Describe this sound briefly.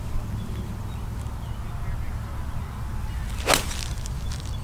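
Golf club striking a golf ball on a full swing.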